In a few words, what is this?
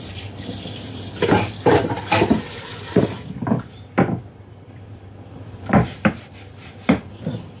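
kitchen tap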